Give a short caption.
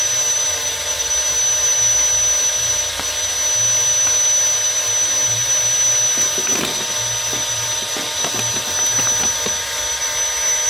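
Steady background hiss with a thin high whine, and over it an ink brush dabbing and sweeping on paper, with a few soft knocks.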